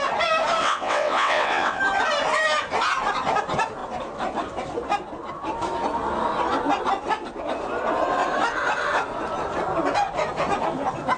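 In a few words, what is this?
chicken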